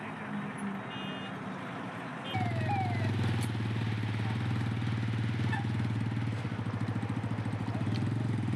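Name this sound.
siren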